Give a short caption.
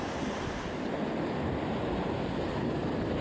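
Sea surf washing and breaking against the rocks and concrete blocks of a jetty, a steady noisy wash that grows slightly louder, with wind buffeting the microphone.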